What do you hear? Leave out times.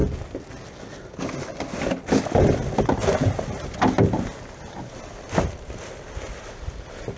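Household rubbish being sorted by hand in a dumpster: plastic bags and wrappers rustling and crinkling, with plastic bottles and containers knocking against each other and the plastic wheelie bin.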